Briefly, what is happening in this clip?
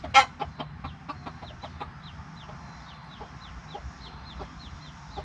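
A flock of Silkie chickens clucking and cheeping continuously in quick short calls.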